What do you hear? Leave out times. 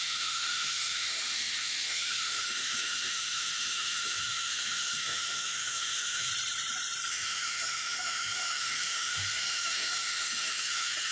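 Chicken strips with carrot, green pepper and onion sizzling steadily in a frying pan.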